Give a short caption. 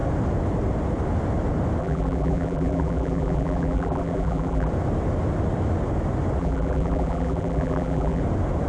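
Piper Arrow single-engine light aircraft in flight: its piston engine and propeller drone steadily without change.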